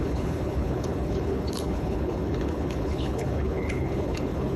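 A person eating: faint, irregular clicks of chewing over a steady low rumble of background noise, with a brief high, level tone about three and a half seconds in.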